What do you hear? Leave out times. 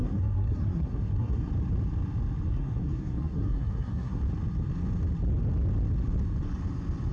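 Motorcycle riding at road speed, heard from a camera mounted on the bike: steady wind rush on the microphone, with the engine running underneath, its pitch rising and falling gently with the throttle.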